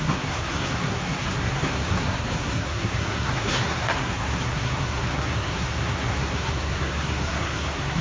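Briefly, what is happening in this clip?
Steady rain falling, an even hiss, with a few sharp clicks over it.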